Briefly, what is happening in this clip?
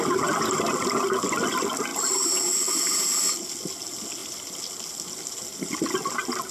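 Scuba regulator breathing underwater.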